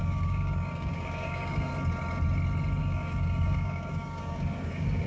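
A vehicle engine idling, a steady low rumble, with a faint steady whine above it that fades near the end.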